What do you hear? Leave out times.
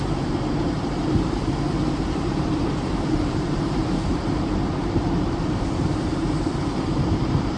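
Steady running noise of a road vehicle cruising along a paved road: a continuous engine hum mixed with tyre and wind noise, holding an even level throughout.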